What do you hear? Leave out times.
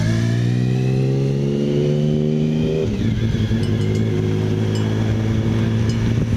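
Motor vehicle engines passing close: a motorcycle and a car.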